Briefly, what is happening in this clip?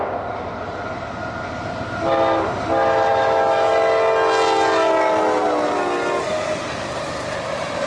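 CSX freight locomotive's multi-chime air horn sounding the grade-crossing signal: long, long, short, long.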